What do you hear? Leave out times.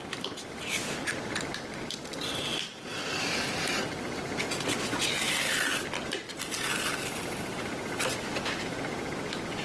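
A weeding hook scratching at and peeling cut pieces of an infusible ink transfer sheet off a plastic cutting mat.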